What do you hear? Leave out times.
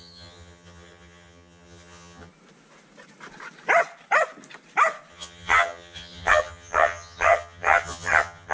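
Border collie barking.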